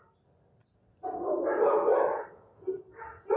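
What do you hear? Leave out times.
Dog barking repeatedly in runs of quick barks.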